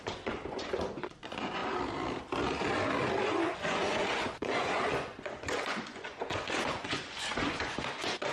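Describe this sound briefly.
Cardboard shipping boxes and plastic wrap being cut with a box cutter, torn and pulled open by hand, with continuous crackling, rustling and tearing and many small clicks.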